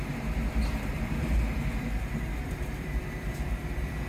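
Scania K230UB OmniLink bus's five-cylinder diesel engine and ZF Ecomat automatic driveline running under way, heard from the rear of the passenger saloon: a steady, loud low rumble with a thin high whine that slowly drops in pitch.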